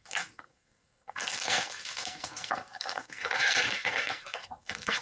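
A picture book's pages being handled and turned: paper rustling and crinkling with small taps and scrapes, starting about a second in.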